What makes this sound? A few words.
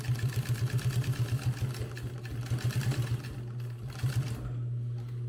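sewing machine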